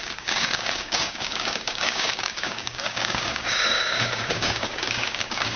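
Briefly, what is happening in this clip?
Wrapping paper crinkling and rustling as a wrapped gift is unwrapped by hand.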